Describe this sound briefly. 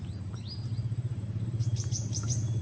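An engine running steadily with a low rumble.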